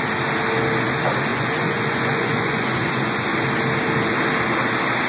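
Torrential thunderstorm rain pouring down in strong wind: a steady, even rush of rain.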